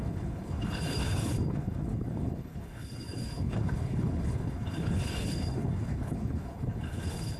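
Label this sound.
sail winch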